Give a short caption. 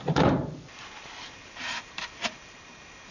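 Plastic scooter top-box lid being lowered and handled.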